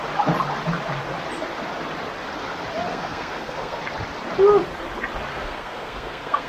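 Steady rush of a shallow river flowing and splashing over rocks, with a brief louder sound about four and a half seconds in.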